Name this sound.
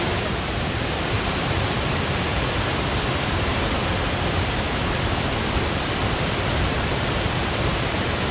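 waterfall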